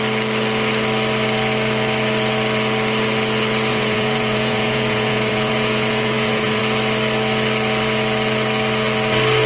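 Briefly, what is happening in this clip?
Aerochute powered-parachute microlight's engine and propeller running steadily in flight, with wind hiss.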